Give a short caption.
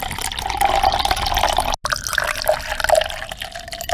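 A thin stream of water pouring into the plastic bed of a toy dump truck, splashing and bubbling in the water pooled there.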